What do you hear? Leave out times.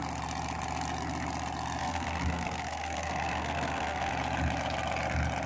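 Dragster's carbureted V8 running through open header pipes at a lumpy idle.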